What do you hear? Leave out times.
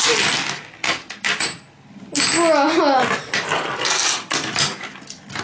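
Several Beyblade spinning tops clashing and skittering against each other in a plastic tray: a fast, irregular run of sharp clicks and knocks.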